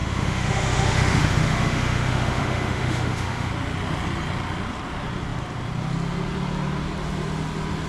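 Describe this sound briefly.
Street traffic.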